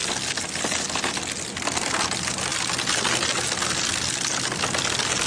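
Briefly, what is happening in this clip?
Double-shaft shredder's toothed cutter discs crunching and cracking through hard red plastic waste: dense, continuous crackling of plastic breaking over the machine's low hum.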